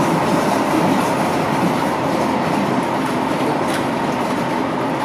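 Steady running noise of a Stadtbahn light-rail car heard from inside the car, with wheels rumbling on the rails. A few faint clicks sound through it, and it gets a little quieter towards the end.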